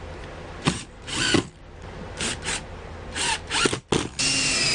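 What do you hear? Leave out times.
Cordless drill driving screws into plywood.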